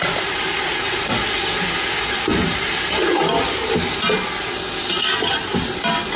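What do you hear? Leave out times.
Minced meat sizzling in hot oil in a steel pot with browned onions and tomatoes.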